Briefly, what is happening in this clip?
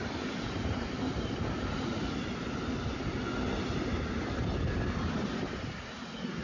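A long freight train passes at speed. It is headed by two Siemens Vectron class 193 electric locomotives and made up of intermodal wagons carrying road semitrailers.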